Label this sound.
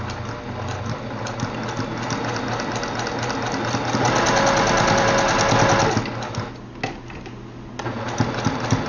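sewing machine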